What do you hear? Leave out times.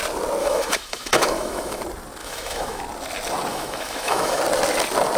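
Skateboard wheels rolling on pavement.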